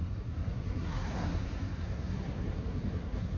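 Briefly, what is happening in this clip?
Side-by-side UTV engine idling steadily, with the pitch of engines wavering as machines rev.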